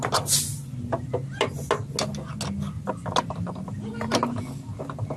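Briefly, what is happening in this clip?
Irregular metallic clicks and clinks of a wrench working on the clutch master cylinder fittings in a pickup's engine bay, over a faint low hum.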